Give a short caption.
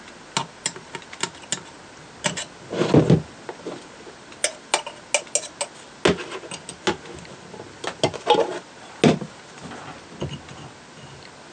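Aluminium and brass parts of a small model steam engine being handled and fitted together by hand on a bench: scattered light clicks, taps and knocks of metal, with a few sharper knocks among them.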